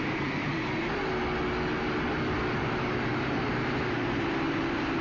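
Small quadcopter drone's motors and propellers buzzing loudly, heard close up from the drone itself, a steady whine whose pitch steps up about a second in and then slowly eases down.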